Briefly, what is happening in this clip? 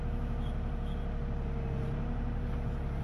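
Kubota KX040 mini excavator's diesel engine running steadily while it works the boom and bucket.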